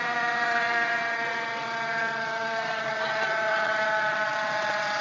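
Fire truck siren sounding one long held tone that slowly falls in pitch.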